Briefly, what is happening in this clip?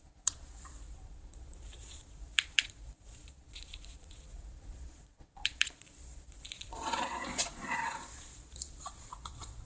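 Close handling noise: a few sharp clicks.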